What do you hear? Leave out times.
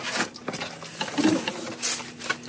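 Cardboard shipping boxes being handled and unpacked: irregular knocks and scrapes of cardboard.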